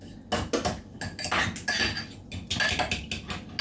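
A spoon clinking and tapping against a bowl while a yogurt sauce is being mixed: many quick, irregular strikes, some ringing briefly.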